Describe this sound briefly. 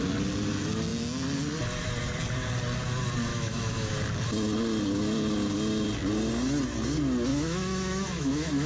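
Suzuki motocross bike's engine revving hard under load, its pitch rising and falling over and over as the rider works the throttle and gears.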